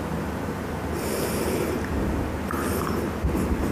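A quiet pause before the recitation: a faint hissing breath drawn in at the microphone for under a second, about a second in, then a softer breath with a small click and a few soft knocks near the end.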